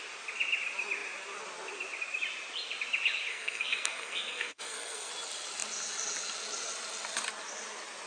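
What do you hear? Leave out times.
Insects buzzing in short, repeated high-pitched bursts.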